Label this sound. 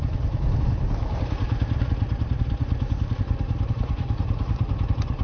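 motorcycle engine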